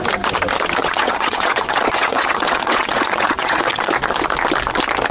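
A group of people applauding, a dense, steady patter of hand claps.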